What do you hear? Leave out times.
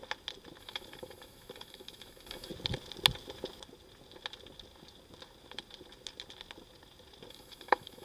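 Underwater reef crackle: a dense, steady patter of many small clicks.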